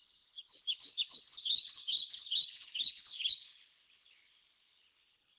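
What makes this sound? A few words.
bird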